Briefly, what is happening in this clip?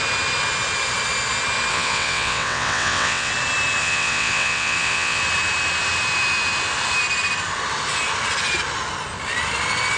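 Corded electric drill spinning a polishing pad against an alloy car wheel, a steady high-pitched motor whine over the hiss of the pad on the rim.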